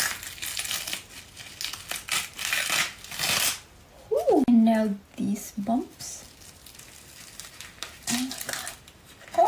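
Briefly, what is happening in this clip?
Special-effects makeup prosthetics and hair pieces being peeled and pulled off skin, in irregular bursts of crinkling and tearing.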